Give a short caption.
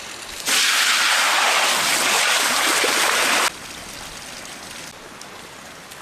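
Water running and trickling over rocks from a small spring spout as a metal cooking pot is held in the flow.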